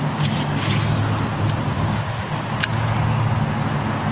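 Steady background noise with a low hum running under it, the din the angler calls "so noisy." One sharp click comes near the three-second mark.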